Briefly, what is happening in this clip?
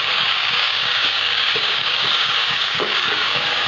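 Sauce-coated macaroni sizzling steadily as it is stir-fried in a steel pan, with a few light clicks and scrapes of the steel spatula against the pan.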